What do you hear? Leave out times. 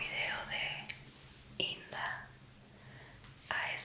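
Soft whispering in several short spells with pauses between them, over a steady low hum.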